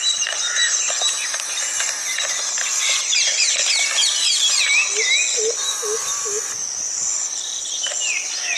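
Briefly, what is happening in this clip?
Several wild birds calling over a steady high-pitched insect drone.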